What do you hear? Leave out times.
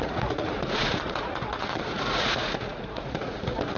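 Fireworks going off.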